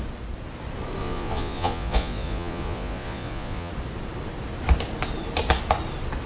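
A few light metallic clicks and taps of a small hand tool and parts against the aluminium cylinder head of a Honda CL125 while rocker-shaft hardware is fitted. The clicks come in two short groups, a handful about a second in and a quicker cluster near the end.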